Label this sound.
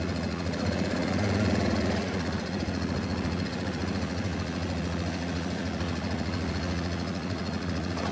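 ATV engine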